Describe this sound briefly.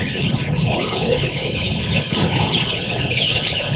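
A dense, continuous chorus of high peeping from a shed full of hundreds of newly hatched chicks.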